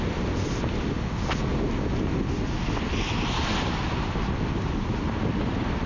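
A car driving in the rain: steady road and tyre noise on wet tarmac, with wind rumbling on the microphone. About three seconds in, a brighter hiss swells for roughly a second.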